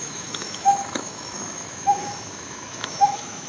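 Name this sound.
bird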